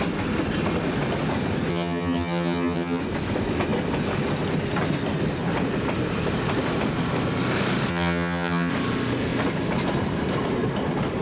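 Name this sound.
train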